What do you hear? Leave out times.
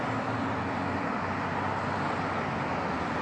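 A run of short roadside clips of cars passing and accelerating away, joined by abrupt cuts. In some clips the engine note climbs in rising sweeps as the car speeds off, and in others a steady low engine drone and tyre noise go by.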